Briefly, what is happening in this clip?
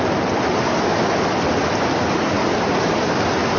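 Glacial meltwater torrent rushing over boulders.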